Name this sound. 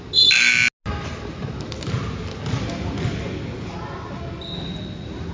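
buzzer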